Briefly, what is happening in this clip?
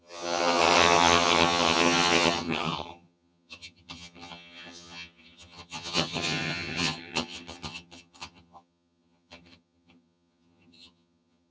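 Tri-ang 'jinty' tank locomotive running with two wagons, its small electric motor whirring and the wheels clattering over rail joints and points.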